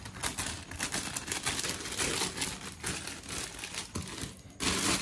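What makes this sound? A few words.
plastic bag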